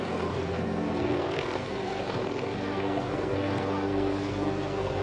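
Helicopter hovering, its rotor and engine running steadily.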